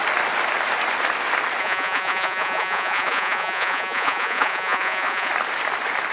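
A large audience applauding, a dense, steady patter of many hands clapping.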